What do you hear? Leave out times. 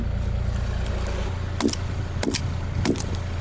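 A hatchet struck again and again into the bark of a felled pine log, about ten sharp knocks at irregular spacing, some in quick pairs, as marks are chopped for bucking lengths. A machine engine runs steadily underneath.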